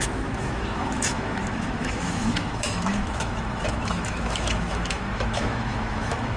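Eating at a table: chewing, with a few sharp clicks of utensils or dishes, the sharpest about two and a half seconds in, over steady restaurant background noise.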